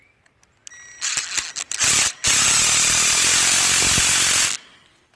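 Cordless impact driver turning a bolt through a steel bird-cage bar while locking pliers hold the nut underneath. It starts with a few short bursts, then hammers continuously for about two seconds and stops abruptly.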